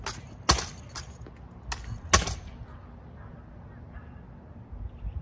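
Sharp knocks of drill rifles being slapped, caught and handled in tandem exhibition rifle drill: about five in the first two and a half seconds, the loudest about two-thirds of a second in and again near two and a half seconds in. After that only a low rumble.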